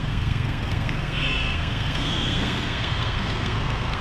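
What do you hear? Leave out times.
Busy street traffic, a steady mix of motorbike and car engines running past.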